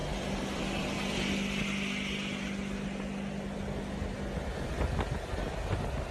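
Old race-prepped American muscle car driving at highway speed alongside. Its engine gives a steady drone that drops away about four and a half seconds in, over road and wind noise on the microphone, with a few short knocks near the end.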